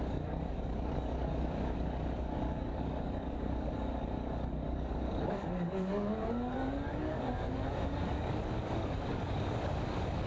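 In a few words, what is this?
race car engine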